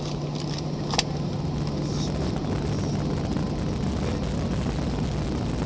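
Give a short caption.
Jet airliner's cabin noise while taxiing: the engines run with a steady low hum and drone.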